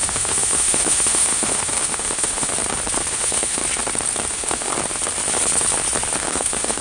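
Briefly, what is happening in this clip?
Steady rain pattering on an umbrella overhead and on the rice paddy around it: an even hiss, thick with fine drop ticks.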